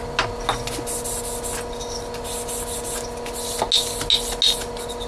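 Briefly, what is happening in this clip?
Wooden plane bodies and parts being picked up and set down on a wooden workbench and a glass-topped scale: scattered sharp knocks, taps and clicks, denser in a few clusters, over a steady background hum.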